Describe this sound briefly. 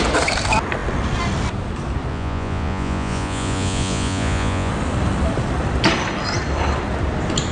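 Skateboard and BMX riding on concrete: wheels rolling with a low rumble, with street traffic noise and a few sharp knocks of boards or wheels hitting the ground.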